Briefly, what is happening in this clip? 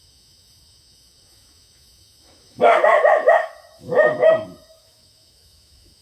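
A young Jindo-mix dog barks in three bouts.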